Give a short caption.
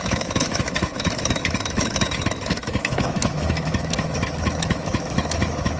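Stationary diesel engine running steadily with a fast, even beat, driving a belt-driven irrigation water pump.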